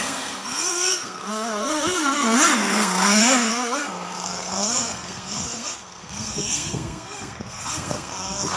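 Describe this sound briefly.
Electric motors of several radio-controlled cars whining, their pitch rising and falling again and again with the throttle as they drive round a snowy track.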